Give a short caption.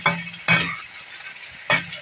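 Sliced bitter gourd sizzling as it fries in hot oil in a metal kadai.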